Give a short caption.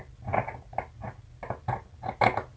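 Tungsten-tipped scribe scratching layout lines into a small metal block.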